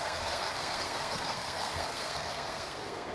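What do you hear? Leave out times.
Chopped chillies, tomato, shallots, garlic and spring onion sizzling in hot oil in a cast-iron skillet over a wood fire: a steady hiss.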